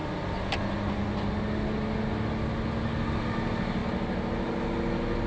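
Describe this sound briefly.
Diesel engine of a concrete mixer truck running under light load as the truck rolls slowly, heard from inside the cab.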